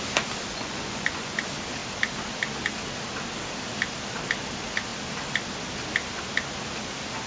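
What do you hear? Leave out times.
iPhone 5s on-screen keyboard clicking as a password is typed: about fifteen short, high clicks at an uneven typing pace, with brief pauses between runs.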